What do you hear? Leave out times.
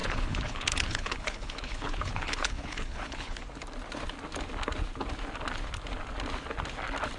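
Wind rumbling on the microphone of a chest-mounted camera on a mountain bike moving along a rocky trail, with the clatter of tyres and bike over rocks and roots. The noise surges and eases with speed throughout.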